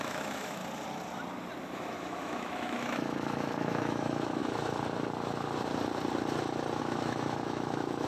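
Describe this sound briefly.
Maize chaff cutter running steadily, chopping whole maize stalks and blowing the chopped fodder up its chute into a trailer.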